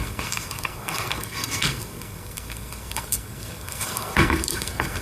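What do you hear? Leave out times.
Irregular small clicks and taps of metal tweezers and fingers on a tablet's plastic frame, circuit board and loose parts.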